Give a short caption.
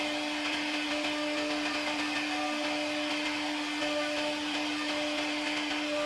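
CNC router spindle running with a steady high whine as its bit carves relief patterns into a wooden door panel, over a hiss of cutting. Short higher tones come and go on top.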